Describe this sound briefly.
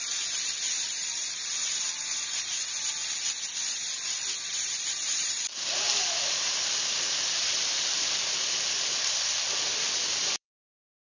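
Chicken and green-onion yakitori skewers sizzling in a frying pan.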